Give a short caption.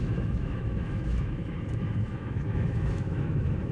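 Steady low rumble of a moving car's engine and tyres on the road, heard from inside the cabin, with a couple of faint clicks.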